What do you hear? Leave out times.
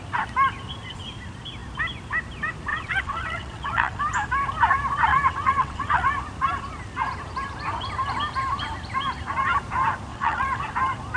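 A pack of beagles baying in chorus while running a rabbit, many short overlapping cries in quick succession.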